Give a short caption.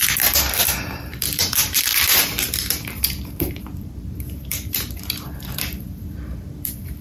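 Snack packaging of spicy cheese puffs being torn open and crinkled.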